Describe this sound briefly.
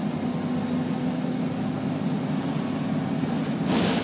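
Wright Eclipse Urban Volvo single-deck bus heard from inside while under way: its diesel engine and cooling fan give a steady drone over road noise and hiss.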